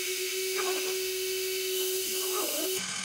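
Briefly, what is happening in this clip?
Bellcida EMS Face Line facial device running in vibration mode, a steady buzz held on one tone.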